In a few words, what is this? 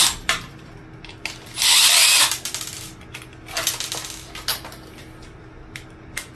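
electric screwdriver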